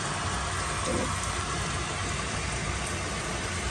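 Steady hiss of water from a garden hose running over the roof, heard muffled from inside the attic below during a leak test around the skylight.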